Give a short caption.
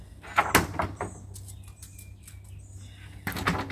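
Wooden boards knocking and clattering as lumber is shifted in a stack.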